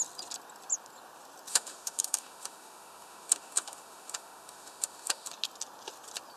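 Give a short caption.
Great spotted woodpecker pecking at a mesh bag of suet on a bird feeder: irregular sharp taps and clicks, some in quick runs, over a faint steady background hiss.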